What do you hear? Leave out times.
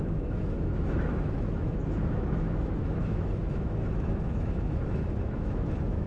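MAN truck's diesel engine running steadily at cruise, heard from inside the cab, with tyre noise from the wet road.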